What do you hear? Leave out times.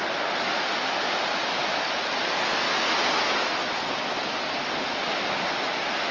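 Sea surf breaking on the shore.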